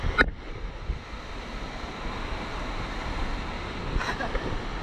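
Water rushing and wind buffeting the camera microphone during a tube ride down a water slide, with a sharp knock about half a second in.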